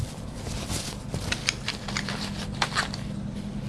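Rustling and scattered light clicks as a small cloth bag is opened and the wooden discs inside are handled, over a faint steady low hum.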